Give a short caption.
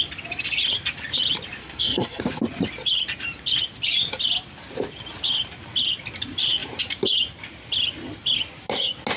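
Small birds chirping over and over, short high calls in quick succession, while a claw hammer drives nails into plywood: single knocks and several quick runs of strikes.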